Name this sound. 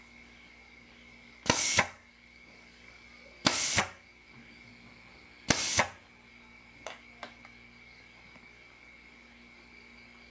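staple gun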